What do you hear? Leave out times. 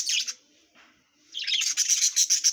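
Budgerigars chirping and chattering in a continuous busy warble.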